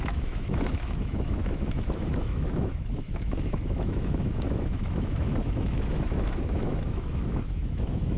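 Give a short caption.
Wind buffeting the action camera's microphone as a mountain bike descends a dirt and gravel trail, with the low rumble of the tyres and frequent clattering knocks from the bike going over rough ground.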